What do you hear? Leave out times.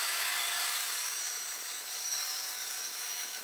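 Band saw cutting through a wooden board.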